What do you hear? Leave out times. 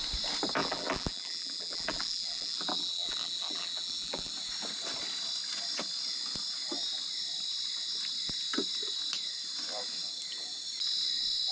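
Steady high chorus of night insects, with scattered sharp knocks and taps from a fishing net and its catch being handled in a wooden boat.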